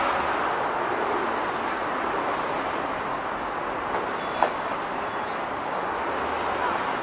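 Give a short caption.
Road traffic on a city street: cars and a city bus driving past, a steady noise of tyres and engines that swells and fades as each vehicle goes by.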